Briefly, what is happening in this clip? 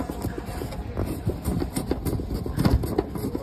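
Hands handling small hard objects: a dense run of irregular clicks, taps and rustles.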